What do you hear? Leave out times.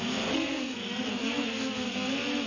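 Brushless motors and props of a 6-inch FPV quadcopter (2407 1850KV motors on 6S, Ethix K2 props) whining, the pitch wavering up and down with the throttle.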